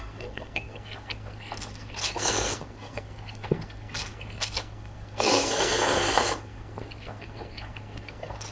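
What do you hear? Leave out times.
Close-miked eating of instant ramyeon.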